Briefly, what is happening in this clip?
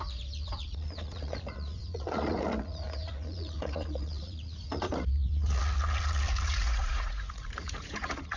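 Hands washing radishes, carrots and chili peppers in a metal basin of water: sloshing, splashing and rubbing.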